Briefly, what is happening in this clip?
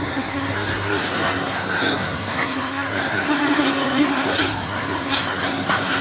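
Vertical pouch packing machine running steadily, with a continuous mechanical hum and a steady high whine. Faint clicks come now and then over the hum.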